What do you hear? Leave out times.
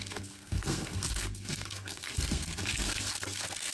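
Crinkling and crackling of cellophane box wrapping and foil-wrapped marshmallow bunny candy bars being torn open and handled.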